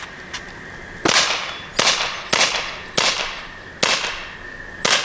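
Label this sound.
air pistol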